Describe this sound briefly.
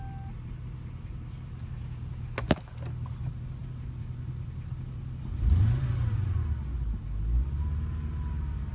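A 1994 Ford Thunderbird's 4.6-litre V8 idling just after being started, heard from inside the cabin.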